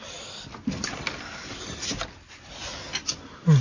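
Scattered light clicks and clinks of a utensil and mango slices against a small glass bowl of dipping sauce, with two brief vocal sounds, one about a second in and one near the end.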